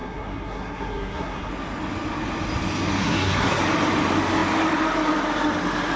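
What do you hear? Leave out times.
East Midlands Railway Class 158 diesel multiple unit running past.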